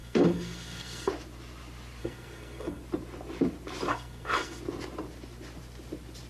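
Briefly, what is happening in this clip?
Workbench handling of winch parts as the rope-wound drum is fitted back into the winch frame.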